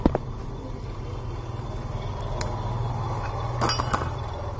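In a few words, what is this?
lighter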